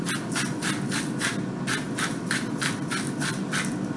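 Hand salt grinder being twisted, grinding coarse pink Himalayan salt in a rapid, even run of rasping strokes, about four or five a second.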